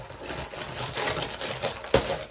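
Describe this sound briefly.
A bag being opened and handled by hand: irregular rustling with scattered light clicks and taps.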